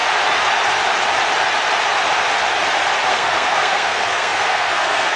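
A large stadium crowd cheering a goal: a dense, steady wash of crowd noise with no single voice standing out.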